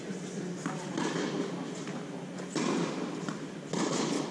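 Tennis ball struck by racquets strung with Signum Pro Firestorm and bouncing on a hard court during a baseline rally: sharp pops that ring briefly in an indoor hall. The loud hits come about a second in, near three seconds, and near the end; the last is the near player's forehand.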